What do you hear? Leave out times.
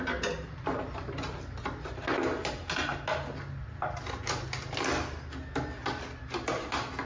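Scissors snipping through stiff clear plastic packaging, with sharp clicks and crackles as the plastic is cut and handled.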